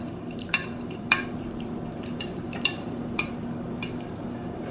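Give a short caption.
Close-miked eating of black bean noodles (jjajangmyeon): soft chewing and mouth sounds.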